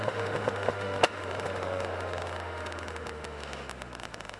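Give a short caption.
Car engine heard at its titanium exhaust tip, idling and blipped up several times.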